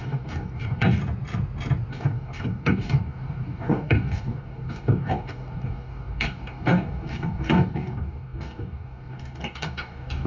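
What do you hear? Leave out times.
Hand socket ratchet clicking in quick runs as the bolts fastening a fifth-wheel hitch's legs to its centre section are snugged up, with short pauses between runs and an occasional metal clink.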